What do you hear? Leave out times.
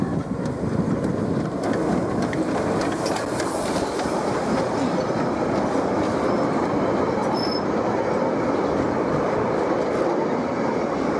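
A steam locomotive and its carriages pass close by, their wheels rumbling and clattering over the rails.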